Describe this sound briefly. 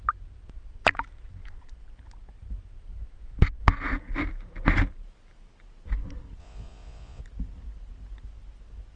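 Handling noise from a waterproof camera held underwater in shallow lake water.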